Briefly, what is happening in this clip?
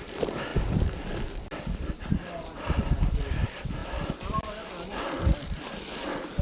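Gravel bike climbing a steep, rough dirt road covered in fallen leaves: tyres crunching over leaves and rocks, with frequent low bumps and rattles as the bike jolts over the rough surface.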